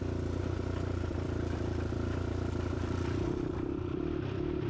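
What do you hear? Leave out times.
Honda 400EX-based quad's single-cylinder four-stroke engine running loudly and steadily, its revs shifting a few times.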